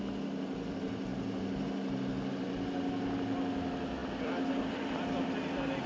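Lenco BearCat armoured police truck's engine running steadily as the vehicle rolls slowly forward on a dirt track, a constant low hum.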